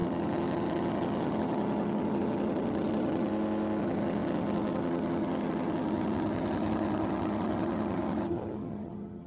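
Cruise ship's horn sounding one long, steady blast of about eight and a half seconds as a harbour salute, cutting off near the end and leaving a quieter low echo.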